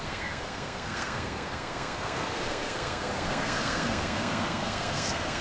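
Ocean surf washing on a sandy beach, a steady wash of breaking waves that swells a little about halfway through, with wind on the microphone.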